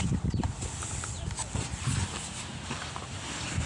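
Low, irregular thumps and rustling from a tablet being handled and moved against clothing, in a cluster in the first second and then a few scattered knocks.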